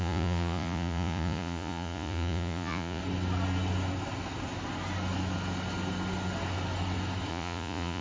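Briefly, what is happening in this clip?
Kubota combine harvester's engine running steadily as it works through a rice paddy, a low even drone.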